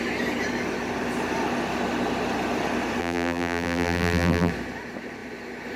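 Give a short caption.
A ferry's engine runs with a steady drone while wind buffets the microphone.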